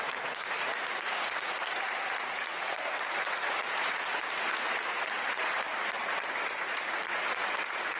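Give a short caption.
Audience applauding, a steady, dense clapping that does not let up.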